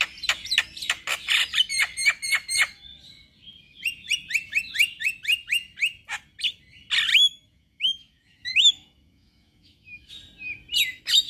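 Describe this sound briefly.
Male Javan myna singing.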